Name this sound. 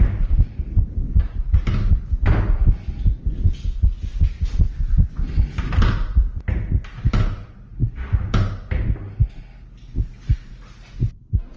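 heartbeat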